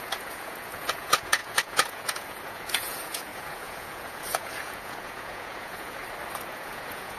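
Steady rain, with a quick run of five or six sharp knocks about a second in and a few single knocks after.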